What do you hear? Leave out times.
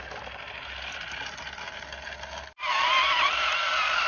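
Small electric motors and plastic gearboxes of toy RC vehicles whining, the pitch wavering up and down as they strain under load.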